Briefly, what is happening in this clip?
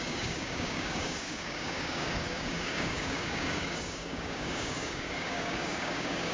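Metro-North commuter train standing at the platform.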